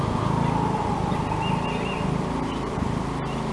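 A few faint, brief bird chirps over a low steady hum.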